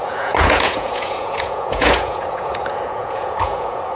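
Two brief rustles of a foiled-paper ornament and ribbon being handled with tweezers, about half a second in and again about two seconds in, with a few faint ticks between.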